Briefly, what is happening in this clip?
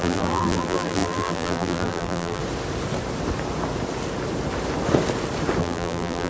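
Strong storm wind blowing and buffeting the microphone in a steady rush.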